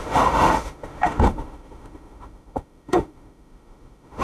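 Hand-tool work on a stuck, rusty belt tensioner bolt: a few sharp light clicks and knocks, the sharpest about three seconds in, between two short rustles.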